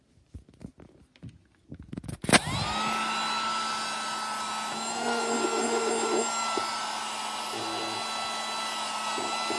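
Miniature handheld vacuum cleaner switched on about two seconds in after a few handling clicks. Its small motor spins up with a rising whine and then runs steadily, with a few short rattling bursts over the top.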